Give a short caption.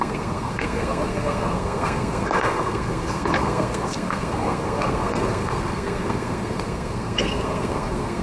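Indistinct voices of people talking at a distance, with a few sharp knocks.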